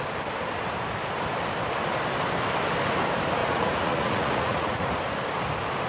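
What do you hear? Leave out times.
Sea surf breaking and washing over rocks along a rocky shore: a steady rush of churning water that swells and eases.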